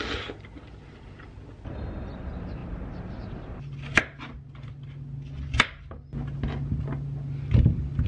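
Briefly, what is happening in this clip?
Kitchen prep sounds: knife and cutlery clinks and knocks on a cutting board and a ceramic plate as fruit and vegetables are cut and arranged.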